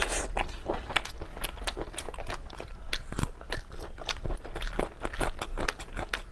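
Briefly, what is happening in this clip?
Close-miked chewing and biting of braised meat: a steady stream of wet mouth clicks and smacks.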